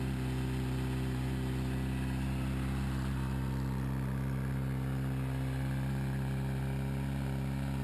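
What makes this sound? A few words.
motorcycle exhaust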